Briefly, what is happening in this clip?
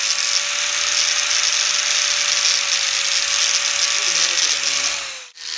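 Electric power tool running on metal: a steady motor whine over a loud hiss. The pitch sags briefly as the tool is loaded and recovers.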